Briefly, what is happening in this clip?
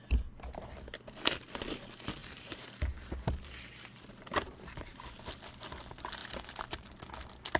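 Plastic shrink-wrap being torn off a sealed 2017 Elite Extra Edition trading-card box, with irregular crinkling and tearing and the cardboard box handled.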